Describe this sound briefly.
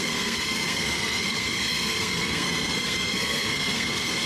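F-15E Strike Eagle jet engines running on the ramp, a steady high whine.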